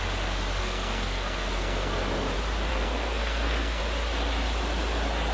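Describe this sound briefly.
Pressure washer spraying a jet of water onto a car's painted bumper and quarter panel: a steady, loud hiss of spray.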